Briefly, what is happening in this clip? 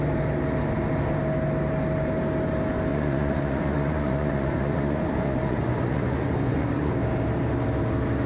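Large marine diesel engine running steadily in a ship's engine room, a loud, dense, even drone. A higher whine fades in and out over it.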